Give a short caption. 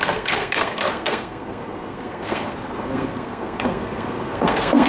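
Wire whisk beating thick set custard in a stainless steel bowl, its wires clicking rapidly against the metal.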